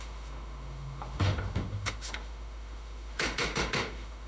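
A wooden spoon knocking against a pan of browning ground beef: one louder knock with a dull thud about one and a half seconds in, a couple of light taps, then four quick knocks near the end.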